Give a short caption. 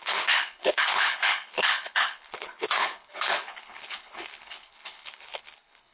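Senco pneumatic gimp stapler firing staples through jute webbing.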